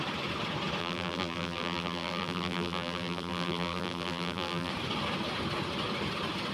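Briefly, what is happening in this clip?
Kartar 4000 combine harvester running at close range: a steady mechanical engine-and-drive noise with a busy rattling clatter.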